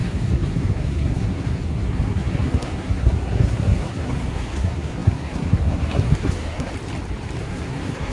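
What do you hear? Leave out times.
Strong storm wind gusting and buffeting the microphone as a dense, steady low rumble, with rain and scattered small ticks over it.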